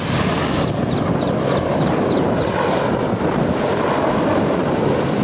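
Mil Mi-26 heavy transport helicopter lifting off and climbing, its eight-blade main rotor and turbine engines making a loud, steady rushing noise.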